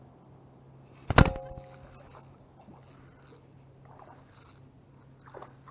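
Small electric trolling motor running with a steady low hum, broken about one and a half seconds in by one loud, sharp knock that rings briefly.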